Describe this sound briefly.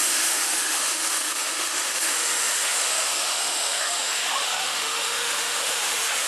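John Deere tractor's diesel engine running under load while pulling a disc harrow through soil, with the steady hiss and rattle of the working implement.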